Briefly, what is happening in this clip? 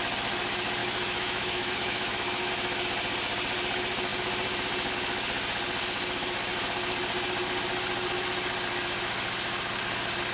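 Sawmill machinery running steadily, a constant engine-like hum with a high hiss over it and no change in level.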